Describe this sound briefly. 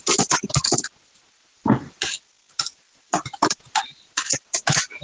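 Computer keyboard typing, picked up by an attendee's unmuted microphone on a video call.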